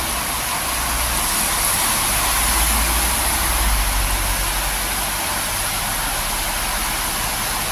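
Idling diesel engines of double-decker buses give a steady low rumble with a hiss over it, swelling a little about three to four seconds in.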